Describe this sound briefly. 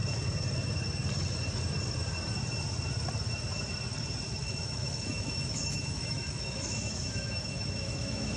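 Steady outdoor background noise: a constant high-pitched drone made of two steady tones over a low rumble.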